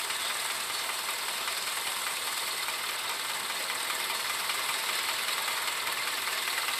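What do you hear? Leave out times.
Vintage tractor engine running steadily as it pulls a plough, growing gradually louder as it comes closer.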